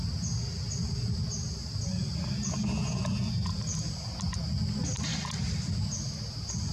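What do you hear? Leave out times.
Outdoor insect chorus.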